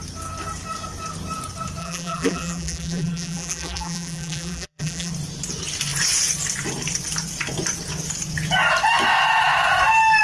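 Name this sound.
rooster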